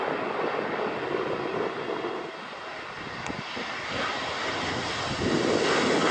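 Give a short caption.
Boeing 777-200ER twin jet engines running at approach power as the airliner flies low and close on final approach.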